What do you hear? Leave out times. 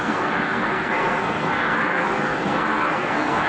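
Vacuum cleaner running steadily, its hose nozzle being drawn over a cat's fur.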